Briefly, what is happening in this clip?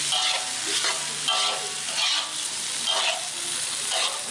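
Eel pieces sizzling in hot green chili paste and oil in a metal wok, stir-fried with a metal spatula that scrapes and knocks against the pan at irregular intervals.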